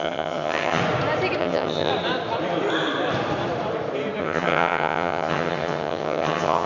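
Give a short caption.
Basketball game on a hardwood gym floor: the ball bouncing as it is dribbled, sneakers squeaking in short high chirps, and players calling out indistinctly, all echoing in the large hall.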